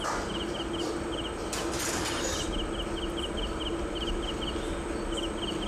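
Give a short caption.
Crickets chirping in trains of quick, even pulses over a steady low hum.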